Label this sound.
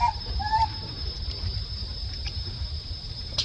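macaque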